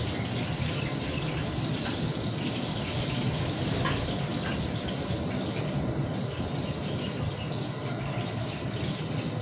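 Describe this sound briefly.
Spring rolls sizzling steadily as they shallow-fry in hot oil in a pan.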